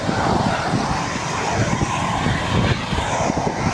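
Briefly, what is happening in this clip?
McDonnell Douglas MD-11F trijet's engines running loud at high power, a steady jet roar with jet blast buffeting the microphone.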